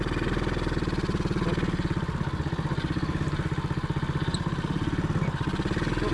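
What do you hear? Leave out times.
Small ATV engine running steadily while riding along a bumpy dirt trail, heard from on board the machine.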